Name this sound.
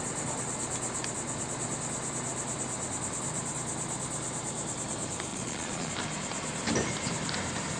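vehicle engine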